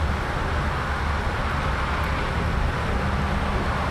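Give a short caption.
Steady rushing noise of highway traffic on an interstate, with a heavy low rumble underneath.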